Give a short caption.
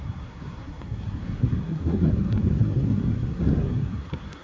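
Wind buffeting the camcorder microphone.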